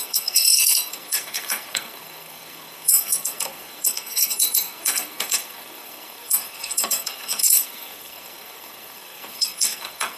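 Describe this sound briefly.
Small spanner clinking and clicking on the clamp bolts of a motorcycle front brake master cylinder as it is fitted and tightened onto the handlebar. The clinks come in several bursts of quick metallic clicks.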